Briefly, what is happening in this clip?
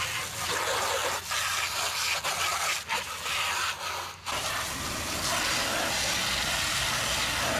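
Garden hose spray wand jetting water onto an ATV, the spray hissing and splashing off the bodywork, racks and tyres as soaked-on cleaner is rinsed off.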